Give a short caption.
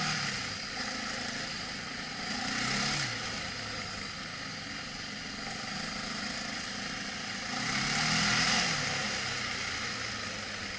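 Quad bike (ATV) engine running over a rough trail, its pitch rising and falling with the throttle, under a steady rushing noise.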